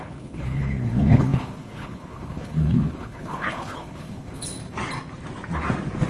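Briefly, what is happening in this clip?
Two dogs play-fighting.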